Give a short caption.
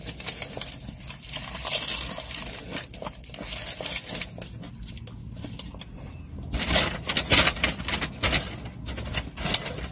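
Fast food being eaten close to the microphone: wrapper paper rustling and tearing.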